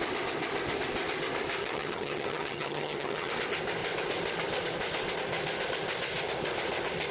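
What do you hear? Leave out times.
Steam locomotive running close by, heard from a car pacing it: a loud, steady rushing noise with a fast, even rattle.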